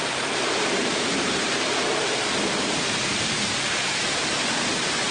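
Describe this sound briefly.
High-pressure washer spraying water in a steady, even hiss with a low hum underneath.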